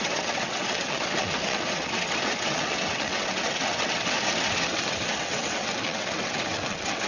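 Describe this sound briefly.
Heavy rain pelting a moving car, a dense steady hiss.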